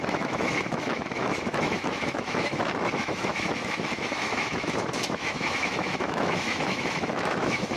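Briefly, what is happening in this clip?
Passenger train running at speed, heard from its open door: loud wind buffeting the microphone over the steady running noise of the coaches, with frequent small clicks and knocks from the wheels and track.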